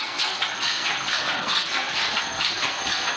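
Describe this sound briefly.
Western 200 hp 17-ton horizontal stationary engine running steadily.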